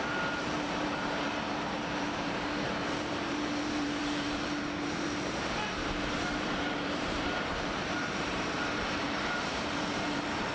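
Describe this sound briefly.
Steady jet engine noise of a Boeing 737-800's CFM56-7B turbofans as it climbs away after takeoff, mixed with steady airport hum that carries a low droning tone.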